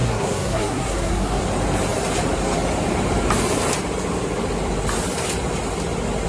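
HF 1080 automatic hot foil stamping machine running: a steady, loud mechanical clatter from the feeder and press, with a few brief high hisses over it.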